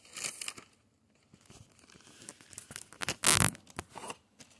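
Thin plastic bag crinkling and rustling as it is handled, in short, irregular bursts with one louder, brief rustle about three seconds in.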